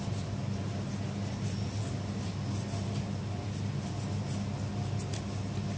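Cut (chisel-tip) marker drawn across lined notebook paper in short, irregular strokes while writing calligraphy letters, over a steady low hum.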